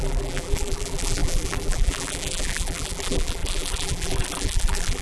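Rustling and scraping close to the microphone, many short irregular scratches starting about a second in, over a low steady hum that fades out shortly after.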